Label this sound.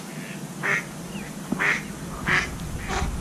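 footsteps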